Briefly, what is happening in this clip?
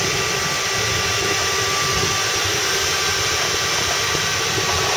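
Land Rover engine running steadily at low speed as the vehicle creeps down a rock slab, under an even steady hiss.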